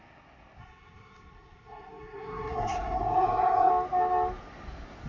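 Diesel locomotive horn sounding one long multi-note blast that swells louder as it goes, then a short second blast right after.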